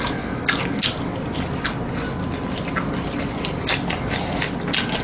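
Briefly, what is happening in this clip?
Chewing and crunching on crisp fried food.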